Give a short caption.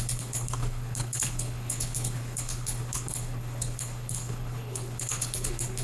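Computer keyboard keys and mouse buttons clicking in irregular runs with short pauses, over a steady low electrical hum.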